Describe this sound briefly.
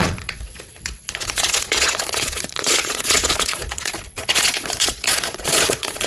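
Foil wrapper of a trading card pack being torn open and crinkled by hand.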